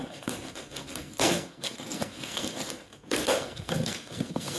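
Scissors cutting the clear packing tape that seals a polystyrene foam box, the tape crinkling and tearing in irregular crackles, with a few sharper snaps.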